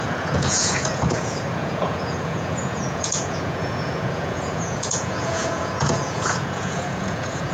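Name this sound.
computer mouse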